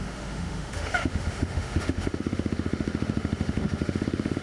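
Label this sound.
motorcycle engine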